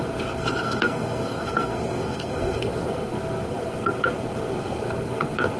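Soldering a new capacitor's lead into a circuit board with a soldering iron and solder wire: faint, irregular sharp ticks, several in a few seconds, over a faint steady hum.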